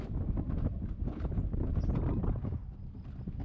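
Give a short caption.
Wiegand alpine coaster sled running at speed on its steel tube track: a steady wheel rumble broken by frequent irregular clacks, with wind buffeting the microphone.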